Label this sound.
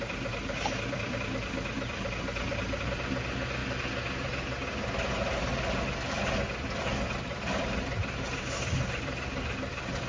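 truck engine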